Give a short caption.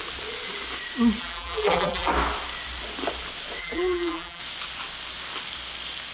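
Zucchini slices sizzling steadily on a hot round grill pan.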